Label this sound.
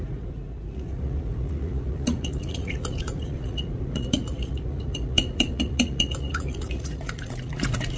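kitchen utensils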